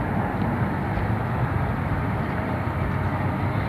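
Helicopter running on its landing pad: a steady engine and rotor noise with a low hum.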